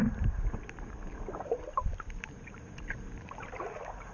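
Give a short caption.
Muffled underwater sloshing and swirling of water around a handheld camera in shallow sea, with irregular surges and soft thumps as the camera is moved.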